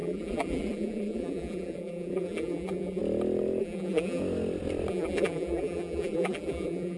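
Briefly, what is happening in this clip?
Enduro dirt bike engine running under changing throttle on a rough track, with frequent knocks and clatter from the bike going over stones and ruts.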